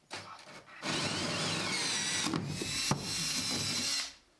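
Cordless drill with a hole saw cutting a round hole through an Advantech engineered-wood subfloor panel. It starts about a second in, cuts steadily with a whining motor and one sharp knock, then stops shortly before the end.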